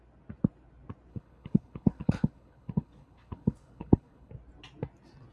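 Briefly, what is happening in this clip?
Stylus tapping and clicking on a tablet screen in quick, irregular clicks while handwriting.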